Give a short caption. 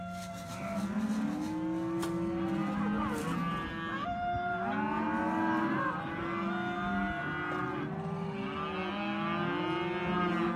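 A large flock of sheep bleating in the pens, many calls overlapping without a break.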